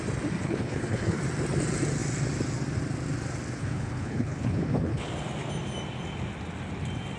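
Wind blowing across the microphone: a low, gusty rumble that eases slightly about five seconds in.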